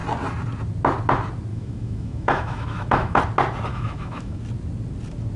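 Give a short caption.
Chalk writing on a blackboard: sharp, irregular taps and short scratches as each stroke is made, about ten in all, with pauses between them.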